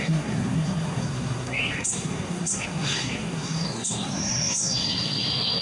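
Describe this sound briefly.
Birdsong ambience.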